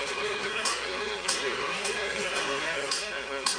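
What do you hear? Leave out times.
About ten sharp, light taps at uneven intervals of a metal hand tool striking a crushed concrete test cylinder, over a steady machine hum.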